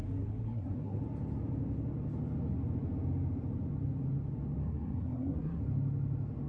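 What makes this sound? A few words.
bus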